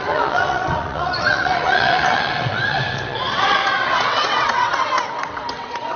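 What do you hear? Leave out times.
A volleyball rally on a hardwood gym court: sharp knocks of the ball being hit and landing.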